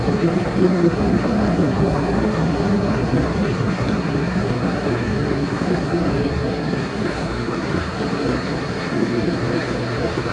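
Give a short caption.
Homemade belt-driven stone grist mill running, a steady mechanical noise with a low hum that holds even throughout.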